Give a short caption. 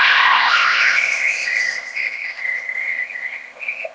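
Studio audience applauding.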